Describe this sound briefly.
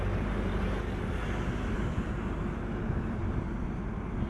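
Steady engine and road noise of a moving vehicle, heavy at the low end.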